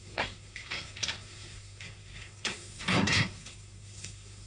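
A metal school locker being opened: a few light clicks of the latch and handle, then a louder clunk and rattle of the steel door about three seconds in, over a faint steady hum.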